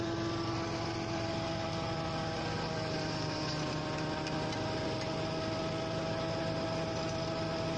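Small gasoline engine of a land dredge running steadily at a constant high speed. Its note shifts slightly about two and a half seconds in, while its suction hose is worked into the gravel.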